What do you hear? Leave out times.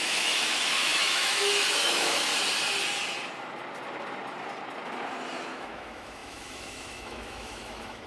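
Lorry's diesel engine running steadily as it manoeuvres slowly with the locomotive on its bed.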